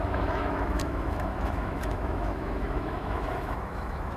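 Steady outdoor rumble with a faint distant engine drone that eases slightly near the end.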